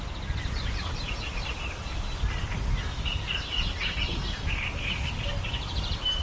hohenau, habitat
habitat at the ponds of the former surgar factory of hohenau, in the background the road from the slovak border
Niederösterreich, Österreich, European Union, 2 July, ~14:00